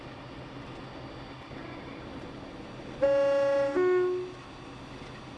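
Train horn sounding two notes, a high note then a lower one, each under a second long, over a steady rumble.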